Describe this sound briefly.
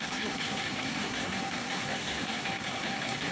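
Semi-automatic napkin paper folding machine running steadily: a fast, even mechanical clatter over a steady whine.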